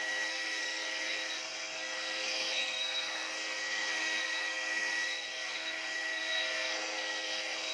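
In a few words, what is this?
vacuum cleaner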